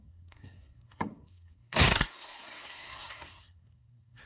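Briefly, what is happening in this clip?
Power impact wrench on a long extension spinning off the 15 mm nuts of a Mustang's strut top mount: three bursts, each opening with a sharp hit and falling in pitch as it winds down, with small clicks of socket and nuts being handled in between. A steady low hum runs underneath.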